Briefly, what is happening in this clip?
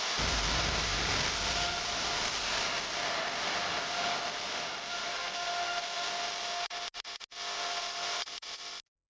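Beef and onion-spice masala frying in an aluminium pressure cooker: a steady sizzling hiss with a wooden spatula scraping and stirring in the pot.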